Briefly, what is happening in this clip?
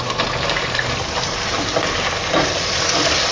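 Raw chicken pieces sizzling in hot oil with browned onions in a pot, the frying hiss growing louder as they heat. A spoon stirring them knocks and clicks against the pot several times.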